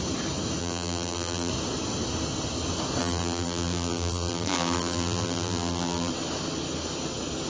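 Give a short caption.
Hammer tapping a precured rubber tread strip down onto a truck tyre casing during retreading.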